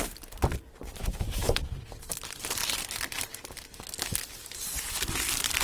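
Clear cellophane wrapping around a pack of patterned craft paper crinkling as it is handled, with paper sheets rustling and brushing against it. Irregular crackles, busiest in the middle.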